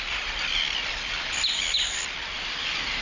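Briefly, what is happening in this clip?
A crested tern breeding colony calling nonstop, a dense chatter of many overlapping bird calls.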